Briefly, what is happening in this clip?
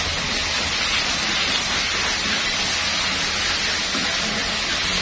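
Ground chilli and spice paste sizzling in hot oil in a large aluminium wok, stirred with a long spatula.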